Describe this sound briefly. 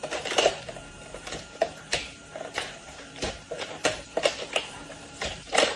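Plastic toy dishes and cups clattering in a toy sink as a capuchin monkey handles them.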